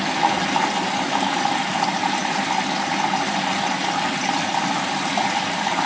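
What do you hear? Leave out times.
Bosch WAY32742 front-loading washing machine taking in water.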